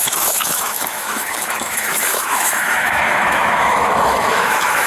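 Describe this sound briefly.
Leaves and branches rustling and scraping as someone pushes through dense undergrowth, with scattered snaps and crackles of twigs.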